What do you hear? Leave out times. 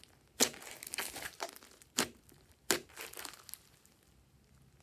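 Hands squishing and pressing a large mass of slime mixed with foam beads: sticky crackling and popping in dense runs, with a couple of short quieter pauses.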